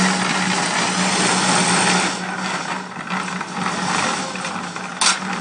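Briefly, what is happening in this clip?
Drum-type mortar and concrete mixer running: a steady motor hum under the rough churning of the mix tumbling in the rotating drum.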